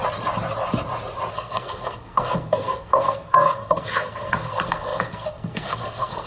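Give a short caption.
A wooden spoon stirring and scraping a butter-and-flour roux in a saucepan, with frequent sharp taps of the spoon against the pan. A steady sizzle of the hot butter and flour runs underneath.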